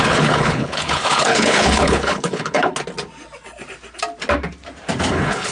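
Hotel ice dispenser dropping ice cubes into a bare hand. There is a dense clatter of cubes for about three seconds, then a few scattered cubes, and a second short burst of clattering near the end.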